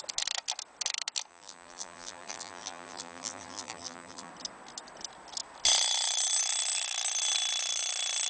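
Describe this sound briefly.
Small mechanical alarm clock ticking steadily.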